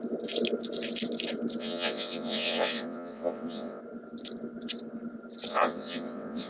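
A package being opened by hand: faint crinkling and rustling of paper and plastic packaging, with a sharper click about a second in and another about five and a half seconds in.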